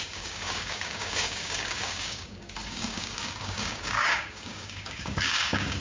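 Crinkling plastic spaghetti packet being handled and tipped to empty the leftover dry pasta into a glass storage jar, with a louder crackle about four seconds in and another near the end.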